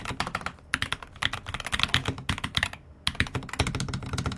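Typing on a Corsair K70 RGB TKL OPX keyboard with lubed OPX linear switches: fast, dense keystrokes, with short pauses about a second in and around three seconds in.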